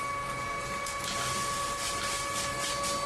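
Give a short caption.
A running machine giving a steady, even whine, with a few faint ticks scattered through it.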